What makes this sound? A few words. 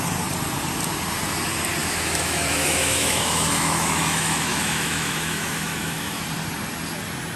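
vehicle engine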